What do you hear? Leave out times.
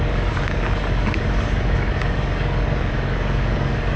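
A small geocache container being handled and opened.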